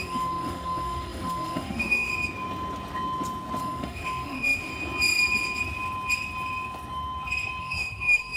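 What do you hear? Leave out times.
Alishan Forest Railway train, a diesel locomotive hauling passenger cars, rolling slowly past on narrow-gauge track with a steady rumble.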